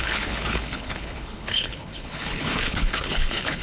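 Crushed ice crunching and rattling as it is scooped out of a plastic bag into a tall glass, with the bag crinkling. Two dull knocks come about three seconds in.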